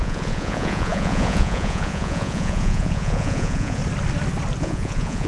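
Small motorboat's outboard engine running with a fast, steady low pulsing, over splashing water and wind on the microphone.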